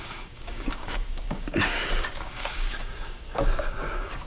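Scattered light clicks and knocks of metal and plastic parts being handled and fitted around the radiator, over a steady low hum.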